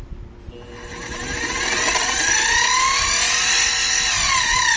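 SIEG X2D mini mill running in its high speed range: a click, then the 350 W variable-speed DC motor and spindle gears whine, rising in pitch as the spindle speeds up, holding, then falling as it slows near the end.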